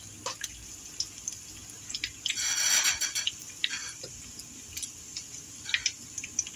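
Breaded fish fillet frying in hot oil in a pan: a steady sizzle with scattered pops and crackles, and one louder stretch of sizzling about two and a half seconds in.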